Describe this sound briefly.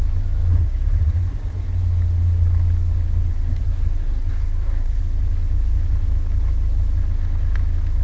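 Steady low rumble of a car's engine and tyres on a wet road, heard from inside the cabin, with a few faint ticks.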